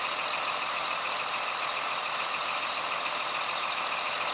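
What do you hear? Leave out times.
Scania K340 coach's rear-mounted diesel engine idling steadily, heard at the open engine bay.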